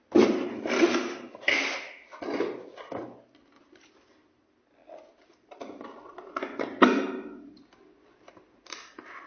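Cardboard box and its foam insert being handled and closed on a wooden table: rubbing, scraping and knocks in irregular bursts, with a quiet pause between about three and a half and five seconds in.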